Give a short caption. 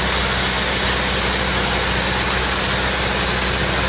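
People talking over the steady hum of a walk-behind road line-striping machine.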